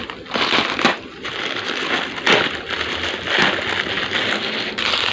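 Plastic courier bag being torn open and handled, with the plastic-wrapped box inside crinkling as it is pulled out: a rustling crinkle broken by several sharp crackles.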